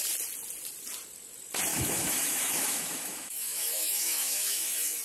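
A sudden loud splash about two seconds in as the feet of a man on a rope swing strike the river surface, followed by about a second and a half of rushing water noise, then quieter hiss.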